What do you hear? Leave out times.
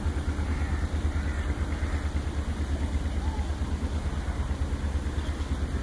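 An engine running steadily, a low hum with a fast, even throb.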